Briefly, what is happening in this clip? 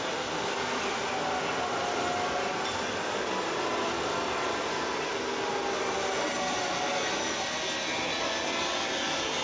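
Steady machinery noise in a precast concrete factory hall: a dense, even hiss with faint wavering whines over it.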